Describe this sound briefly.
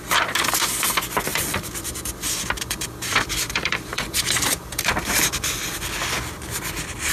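Sheets of old vintage paper handled by hand, lifted and turned over: irregular crisp rustling and crackling in short bursts, with brief pauses between.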